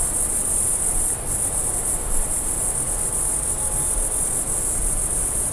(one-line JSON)
{"title": "Tangará, Rio Acima - MG, 34300-000, Brasil - Baby pionus (parrots) screaming", "date": "2021-02-17 13:59:00", "description": "2 baby pionus (parrots) screaming on the roof in the interior of Minas Gerais, Brazil.\nTwin sound: neighing horse\nRecorded by a MS Setup Schoeps CCM41+CCM8\nin a Cinela Windscreen Pianissimo\non a MixPre-6 – Sound Devices Recorder", "latitude": "-20.11", "longitude": "-43.73", "altitude": "1086", "timezone": "America/Sao_Paulo"}